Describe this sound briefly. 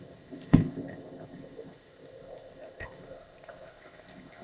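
Muffled underwater sloshing and gurgling of sea water heard through a submerged camera, surging and easing.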